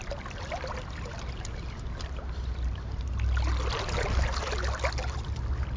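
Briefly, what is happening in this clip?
Creek water running and splashing close by, with a steady low rumble underneath.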